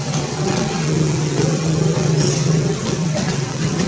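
A steady low engine hum, swelling a little in the middle seconds, with indistinct voices under it.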